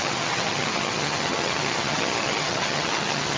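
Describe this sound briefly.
Steady rushing of a waterfall and the stream below it, an even unbroken wash of water noise.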